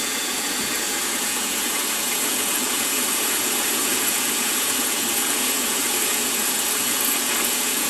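Milling machine spindle running steadily while a small 2.05 mm (No. 46) drill is fed slowly and gently into a hole in the part.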